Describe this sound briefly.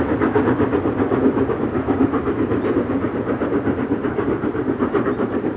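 LMS Royal Scot class No. 46100, a three-cylinder 4-6-0 steam locomotive, working a train up a climb with a rapid, steady exhaust beat.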